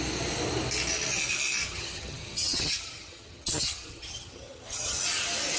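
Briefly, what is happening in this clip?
Power tools at work in a bus-body workshop.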